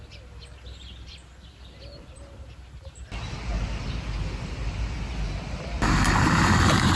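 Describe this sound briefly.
Outdoor ambience with a low rumble and faint bird chirps.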